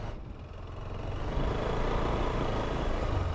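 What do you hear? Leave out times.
Motorcycle riding over a rough, dusty dirt road.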